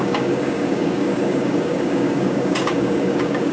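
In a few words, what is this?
brake shoe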